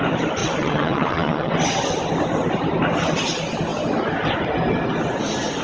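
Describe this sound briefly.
Plastics-processing machinery running: a steady low hum and mechanical din.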